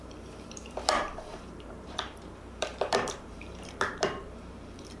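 Close-up eating sounds: a handful of short wet smacks and clicks while chewing, and a wooden spoon knocking and scraping in a small ceramic dish about four seconds in.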